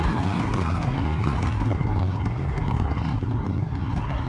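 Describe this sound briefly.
Firefly Alpha's four kerosene-fuelled Reaver first-stage engines at liftoff.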